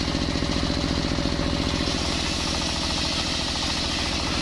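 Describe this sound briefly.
Engine-driven circular sawmill blade ripping a coconut-wood log lengthwise over a steady engine run.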